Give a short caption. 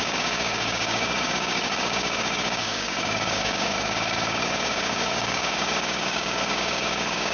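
1942 aircraft auxiliary-power-unit engine, mounted on a bicycle, running while its carburetor is adjusted by hand.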